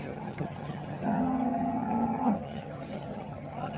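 A cow mooing once: one long call, level in pitch, lasting about a second and a half and starting just over a second in.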